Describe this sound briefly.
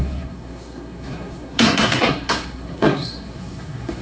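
A few knocks and clatters of things being handled and shut, like a cupboard or door.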